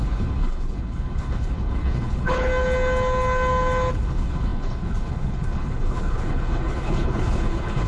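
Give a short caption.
Steady road and engine noise inside the cabin of a Hyundai i20 petrol hatchback cruising on a highway.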